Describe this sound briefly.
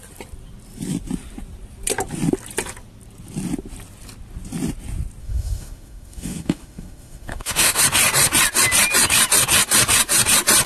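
Hand pruning saw cutting through a dry log.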